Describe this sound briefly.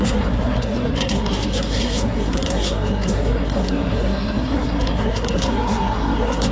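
Steady low rumble of a car's interior.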